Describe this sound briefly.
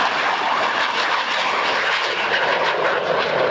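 Lockheed Martin F-16 fighter jet flying past.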